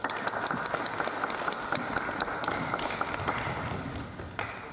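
Tennis spectators clapping after a point has ended, a steady patter of applause that thins out and dies away near the end.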